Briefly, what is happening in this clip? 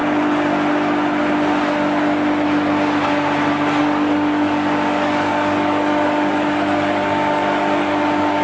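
Electric-motor-driven hammer mill and its blower running steadily under load while grinding corn straw: a constant loud hum with a steady whine over a dense rushing noise.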